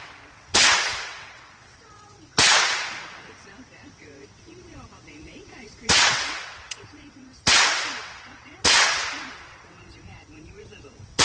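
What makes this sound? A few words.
rifle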